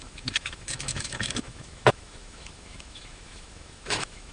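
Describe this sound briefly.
Small metal hardware on a bank of LiFePO4 cells, such as bus bars and terminal parts, clinking and rattling in short clusters, with scattered sharp clicks, as the connections are handled.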